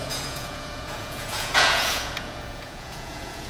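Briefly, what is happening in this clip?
A train of wheeled transport carts rolling past on a concrete floor, rattling, with several sharp knocks and clunks.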